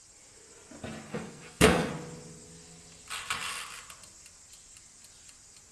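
The metal-and-glass door of a small countertop toaster oven is shut with a sharp bang about one and a half seconds in, ringing briefly afterwards. A shorter, softer rattle follows about a second and a half later.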